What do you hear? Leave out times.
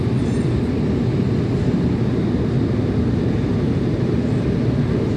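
Steady low rumble inside a twin-jet airliner's cabin, the turbofan engines and airflow heard from a window seat beside the wing, as the aircraft comes in on its approach.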